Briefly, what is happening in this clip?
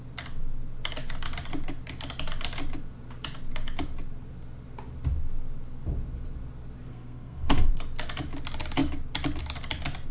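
Typing on a computer keyboard in bursts of rapid key clicks with short pauses between them.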